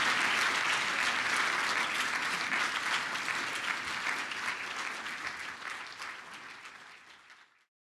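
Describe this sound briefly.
Audience applauding, many hands clapping together.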